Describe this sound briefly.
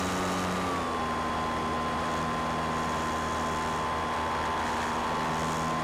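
Motor and propeller of a radio-controlled model aircraft, heard loud and close from on board.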